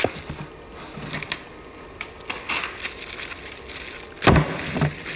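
Clear plastic shrink-wrap film crinkling and rustling as hands fold it around a stack of printed cards. A sharp click comes just after the start, and a loud thump about four seconds in.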